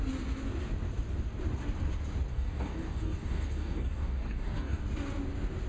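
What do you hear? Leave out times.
Freight cars (covered hoppers and boxcars) rolling slowly past: a steady low rumble of steel wheels on the rails, with scattered clicks and brief wheel squeals.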